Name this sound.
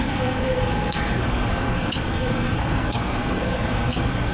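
ticking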